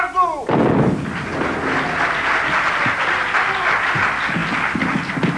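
A brief falling cry at the very start, then theatre audience applause lasting about six seconds and fading out near the end, with thuds of actors' feet running across the wooden stage in the last couple of seconds.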